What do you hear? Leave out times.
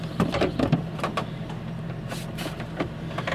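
A 1996 GMC pickup's engine idling steadily with its cooling fan removed, being run to reach operating temperature and open the thermostat. Over it come irregular metal clicks and knocks from a wrench as bolts are refitted near the radiator.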